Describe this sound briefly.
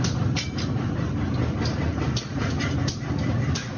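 A steady low machine drone runs under frequent sharp metallic clanks and knocks as steel leaf-spring leaves and scrap are handled and set down.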